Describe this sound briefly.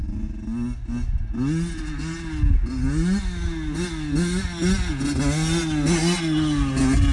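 Motorcycle engine revving.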